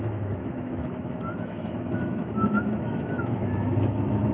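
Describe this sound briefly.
Intercity coach bus engine running with road noise, heard from inside the cabin as the bus moves off along the highway.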